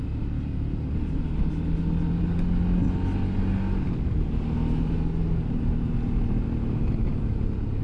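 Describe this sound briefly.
Suzuki V-Strom DL650 XT's V-twin engine running under way, with wind rush on the onboard microphone. The engine note steps and glides up and down several times as the throttle and gears change.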